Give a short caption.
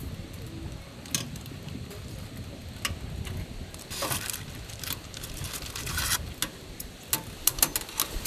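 Metal tongs clinking and scraping against a wood-burning stove's oven tray and aluminium foil as a foil tray of shrimp is slid out.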